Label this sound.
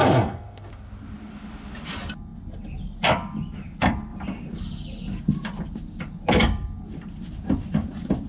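impact wrench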